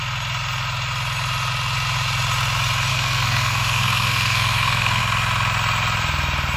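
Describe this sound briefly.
Single-cylinder engine of a two-wheel walking tractor running steadily under load as it pulls a rice seeder over tilled soil.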